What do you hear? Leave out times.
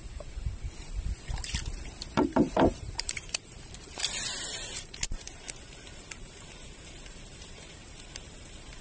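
Small wooden boat moving through marsh grass: a cluster of sharp knocks on the hull, a few single clicks, and two short swishing rustles, over a steady high-pitched insect drone.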